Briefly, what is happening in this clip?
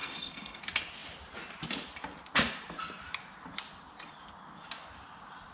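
Hand tools working on an engine's cylinder head bolts: scattered clicks of a ratchet and socket and clinks of metal parts.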